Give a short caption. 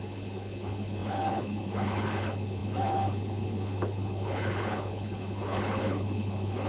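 Vulcan FC500 flatbed cutter running as its tool head travels and cuts registration marks in a printed sheet with a knife.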